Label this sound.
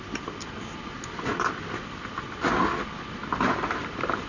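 handling noise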